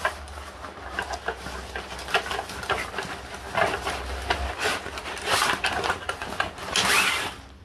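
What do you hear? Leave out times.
Handling noise from a folding camping table being unpacked from its carry bag.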